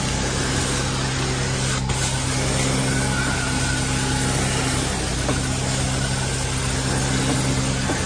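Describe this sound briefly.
Carpet-cleaning machine running with a steady hum while a pressure spray wand hisses cleaning solution onto stair carpet.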